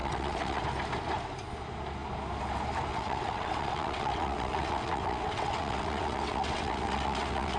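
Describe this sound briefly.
Shantui DH17 crawler bulldozer's diesel engine running steadily under load while it pushes a pile of sand.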